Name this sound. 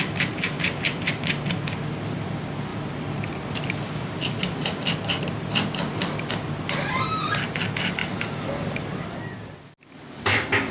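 clamp fixture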